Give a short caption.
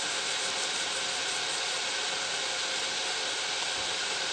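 Steady background hiss with faint steady tones under it, broken by a few light clicks and taps as small plastic parts and tools are handled.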